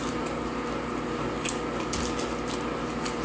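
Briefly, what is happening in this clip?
A person chewing french fries with the mouth, with a few faint soft clicks, over a steady low hum in the room.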